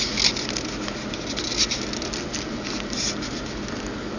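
Soft rustling and crinkling of a paper model-kit decal sheet being handled in the fingers, in short scattered bursts: a cluster right at the start, another just under two seconds in and one a little after three seconds.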